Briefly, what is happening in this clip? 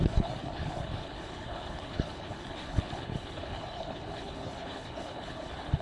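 Mountain unicycle riding over a rough trail.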